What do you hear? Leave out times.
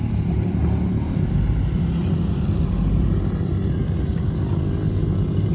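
Lifted Jeep Cherokee XJ's engine running at low speed as the truck crawls over sand moguls, a low rumble that grows louder as it comes close.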